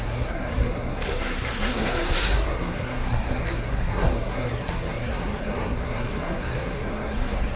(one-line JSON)
{"title": "Yuli Station, Yuli Township - At the station", "date": "2014-09-07 15:52:00", "description": "At the station, at the exit, Tourists, Traffic Sound", "latitude": "23.33", "longitude": "121.31", "altitude": "137", "timezone": "Asia/Taipei"}